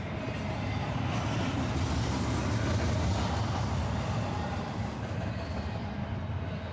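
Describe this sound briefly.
Double-stack intermodal freight cars rolling past close by.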